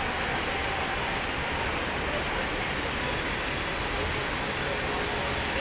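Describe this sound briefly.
Steady city street ambience: an even wash of traffic and crowd noise with faint voices in it.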